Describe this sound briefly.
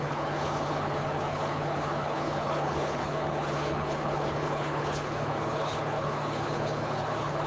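Steady low machine hum, like a running fan or air-conditioning unit, holding one even drone throughout.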